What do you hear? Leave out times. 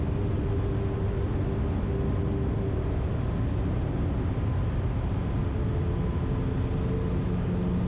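Honda 400X's parallel-twin engine running steadily while riding, with loud wind rush on the microphone.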